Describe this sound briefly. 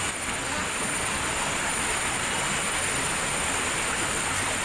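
Insects droning steadily at a high pitch over an even hiss.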